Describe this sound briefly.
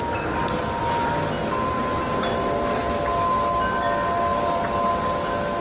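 Wind chimes ringing in the breeze: a few long, clear tones sounding at different moments and overlapping, over a steady hiss of wind.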